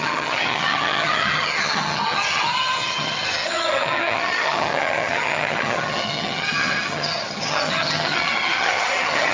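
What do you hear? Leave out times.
Youth basketball game in a large gym: a basketball bouncing on the hardwood court under many overlapping voices of players and spectators calling out.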